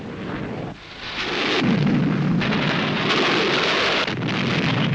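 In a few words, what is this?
jet engine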